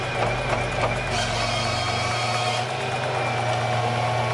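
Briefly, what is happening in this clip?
A forestry harvester's diesel engine runs steadily with a hydraulic whine as the crane swings the harvester head onto a standing tree.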